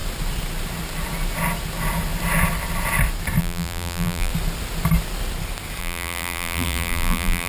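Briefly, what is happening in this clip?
Angler kayak moving on slow river water: water washing against the hull.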